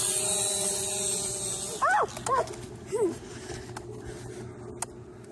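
Air Hogs Millennium Falcon toy quadcopter's rotors spinning up with a high whine, running for about two seconds and then cutting out. A few short high yelps follow.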